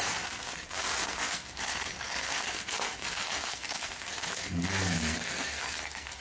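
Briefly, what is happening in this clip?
Clear plastic packaging bag crinkling and crackling as it is handled and pulled off a plush fish toy.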